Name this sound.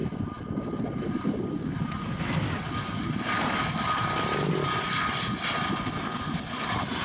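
jet engine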